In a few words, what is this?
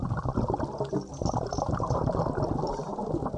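water bubbles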